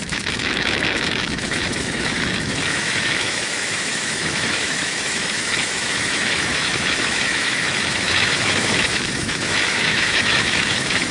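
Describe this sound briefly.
Loud, steady rush of freefall wind over the microphone of a camera worn by a skydiver in freefall.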